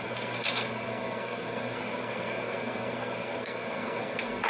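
Small metal hand tools clicking and tapping against wire and the bench, loudest in a quick cluster of clicks near the end, over a steady background hiss.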